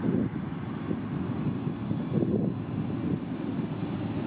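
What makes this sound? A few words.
jet airliner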